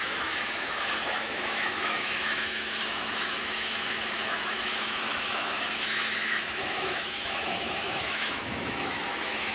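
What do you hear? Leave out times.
Pressure washer running steadily: the pump motor's constant hum under the loud hiss of the water jet spattering on the engine and the metal of the engine bay.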